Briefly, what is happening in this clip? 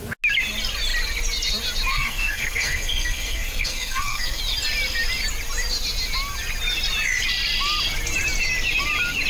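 Three stretches of bird sound. First, black swans on a pond, heard as a mix of calls and noise.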